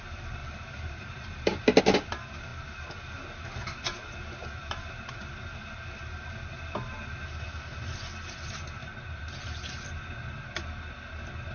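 Diced carrots and potatoes tipped into a stainless steel pot of water and chicken, a short burst of knocks and splashes about a second in. Then a wooden spatula stirs now and then while the pot heats toward a boil, with a few light taps over a steady low hum.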